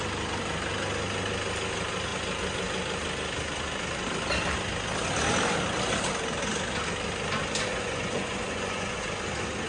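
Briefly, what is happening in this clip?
A vehicle engine running steadily.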